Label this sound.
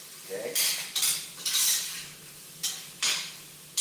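pot stirring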